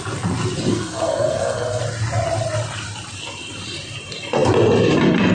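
Thin fish curry bubbling at a simmer in a nonstick kadai. About four and a half seconds in, a glass lid is set down on the pan with a louder clatter and a sharp click.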